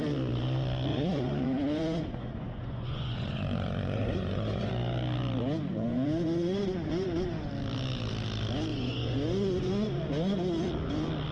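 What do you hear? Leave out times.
KTM 85 two-stroke motocross bike engine heard on board while ridden hard on a dirt trail, revving up and dropping back over and over with the throttle and gear changes.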